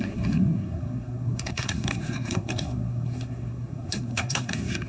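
Maglula UpLula plastic magazine loader in use, pressing pistol cartridges one at a time into a double-stack .40 caliber magazine. Sharp clicks and snaps come in a cluster about two seconds in and again around four seconds in, as each round seats against the spring.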